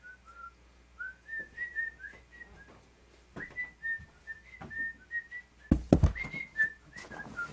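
A person whistling a tune in short, separate notes that step up and down in pitch. Near the end come a few heavy thumps as someone sits down in a leather office chair.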